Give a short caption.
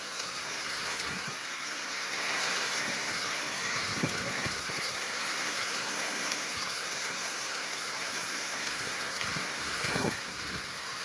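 Steady rain falling on wet ground and puddles.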